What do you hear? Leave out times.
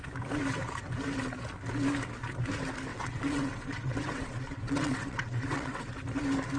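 Brastemp Vantage top-load HE washing machine agitating its load: the wash motor hums in a steady back-and-forth rhythm of pulses while water and clothes slosh in the drum.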